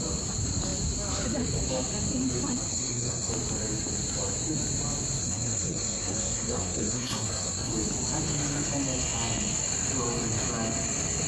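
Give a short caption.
Evening insect chorus: a steady, unbroken high trilling at two pitches.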